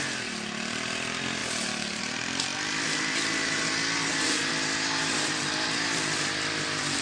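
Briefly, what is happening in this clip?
Gas string trimmer engine running hard, its pitch rising and falling as it cuts thick overgrown grass.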